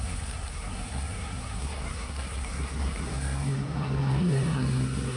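Tractor engine running at idle with a steady low rumble. About three seconds in, a louder, steady droning tone joins it, then eases off near the end.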